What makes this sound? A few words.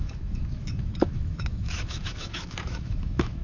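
cleaver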